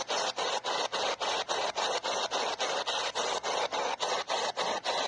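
SBox radio scanner used as a spirit box, sweeping through radio stations: loud static chopped into short bursts about seven times a second.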